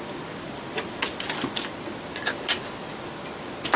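Pen-style craft knife cutting through a paper napkin glued onto a wooden cutout: a scatter of faint small clicks and scratches as the blade snicks along the edge, then one sharp, louder click near the end.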